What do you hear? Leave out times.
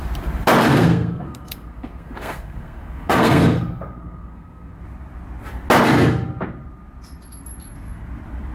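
1892 Spanish regulation revolver firing six shots, each with an echoing tail.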